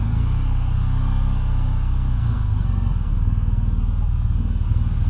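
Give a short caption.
BMW R1250 GS Adventure's boxer-twin engine running steadily at low road speed, over a constant hiss of heavy rain and wet road.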